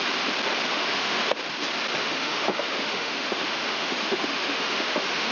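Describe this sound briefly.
A steady, even rushing hiss runs throughout, with a few light knocks and clicks from the plastic HVAC heater box being handled.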